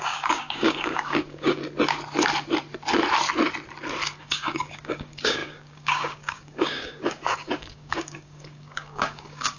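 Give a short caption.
Close-miked eating sounds: irregular crisp crunching and chewing of crispy snack sticks dipped in chocolate-hazelnut cream.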